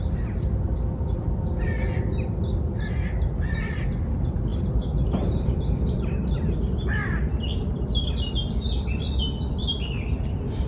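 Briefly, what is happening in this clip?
Birds chirping and calling.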